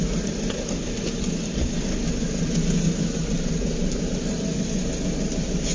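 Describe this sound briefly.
Car engine running steadily at low speed, heard from inside the cabin as a low hum.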